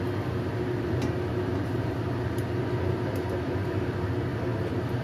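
A steady low drone in the kitchen with a constant hum, while an egg pancake fries in a pan. A few faint light clicks, from the spatula against the pan, come through it.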